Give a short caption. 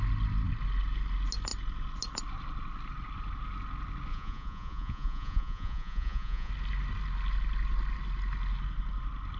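Small boat's outboard motor running steadily at trolling speed, with water washing along the hull.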